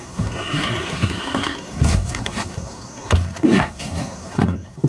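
A removed exterior door in its wooden frame being shifted and tilted by hand: wood scraping, a few knocks and dull thumps as the door and frame are moved.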